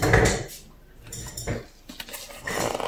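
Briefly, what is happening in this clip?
Knocks and clatter of paint containers and cups being handled and set down on a table.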